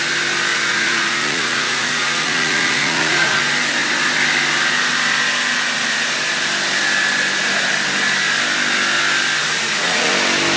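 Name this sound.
thermoforming machine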